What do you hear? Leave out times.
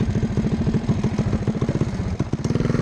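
Predator 212 Hemi single-cylinder engine on a Coleman CT100U mini bike running under way.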